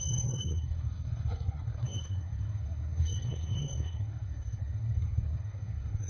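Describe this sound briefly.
Low, steady rumble of a GMC SUV's engine running gently as the truck wades slowly through a river crossing. Short high, thin whistling tones come and go over it.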